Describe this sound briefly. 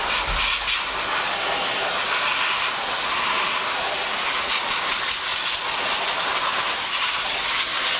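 Compressed-air blow nozzle blasting chips and coolant off a row of freshly drilled and tapped brass parts in a CNC mill fixture.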